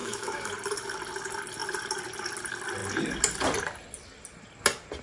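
Refrigerator door water dispenser running a stream of water into a glass with ice. The stream stops about three and a half seconds in, and a sharp click follows near the end.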